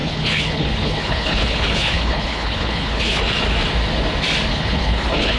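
Running sound of a Portuguese Railways NOHAB 100 series diesel railcar under way: a steady low engine drone and wheel-on-rail rumble, with short rattling bursts about once a second.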